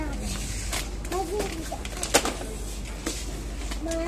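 A young child's brief wordless vocal sound about one and a half seconds in, with a few light clicks, the sharpest a little past the middle, over a steady low background hum.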